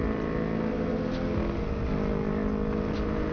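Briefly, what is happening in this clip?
A Yamaha RX-King's two-stroke single-cylinder engine under way.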